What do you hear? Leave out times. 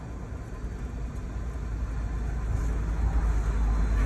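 Mack truck's diesel engine pulling through the gears of an 8-speed manual transmission, heard from inside the cab.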